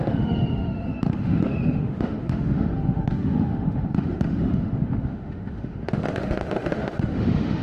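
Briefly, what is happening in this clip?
Fireworks going off over the beach in a continuous run of sharp bangs and crackles, with people talking close by.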